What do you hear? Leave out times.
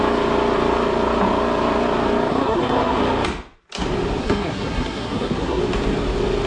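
Food processor motor running, its blade churning crumbly pasta dough.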